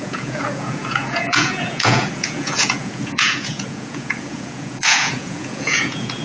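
Snap-on plastic back cover of a Wammy Titan smartphone being pressed onto the body, its clips catching with a few sharp clicks spaced a second or more apart.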